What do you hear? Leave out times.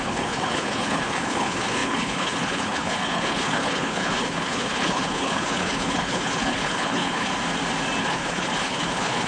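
Two coupled Siemens Class 185 Desiro diesel multiple units running slowly past, a steady rumble of engines and wheels on rail.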